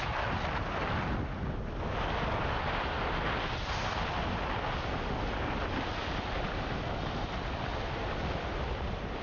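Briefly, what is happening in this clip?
Wind buffeting the GoPro HERO11's microphone at skiing speed, a steady rumble.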